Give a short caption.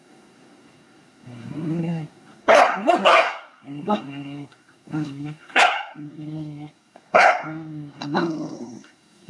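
Welsh corgi barking and growling at a toilet brush in repeated bouts: sharp barks mixed with lower, held growls.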